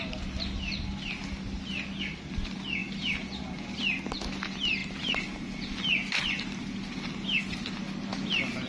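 A bird calling a short downward-slurred chirp over and over, about two a second, with a few sharp clicks and a faint steady hum underneath.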